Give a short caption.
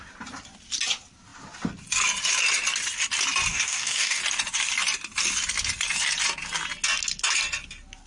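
Dishes and metal utensils clinking and scraping in irregular spells, with a few sharp clicks.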